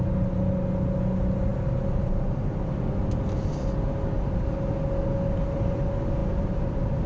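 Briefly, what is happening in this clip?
Peugeot 407's ES9A 3.0 V6 engine and road noise heard from inside the cabin while cruising on a highway, a steady drone.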